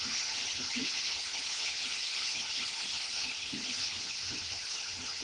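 Chopped onions, garlic, curry leaves and green chillies sizzling in hot oil in an aluminium pressure cooker: a steady hiss, with light scraping as a wooden spatula stirs them.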